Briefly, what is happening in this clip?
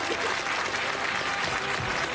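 Television studio audience applauding steadily to welcome a guest on stage.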